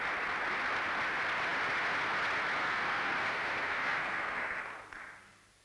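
Audience applauding steadily, dying away about four and a half seconds in.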